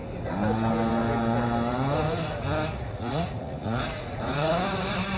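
HPI Baja 5T RC truck's small two-stroke petrol engine, fitted with a DDM pipe, revving up and falling back as it is driven. It holds a long high rev about a second in, then rises and drops several more times in shorter sweeps.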